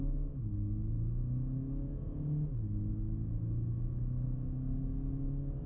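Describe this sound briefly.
The four-cylinder turbodiesel of a 2021 VW Passat 2.0 TDI (122 hp), heard from inside the cabin as the car accelerates through the gears.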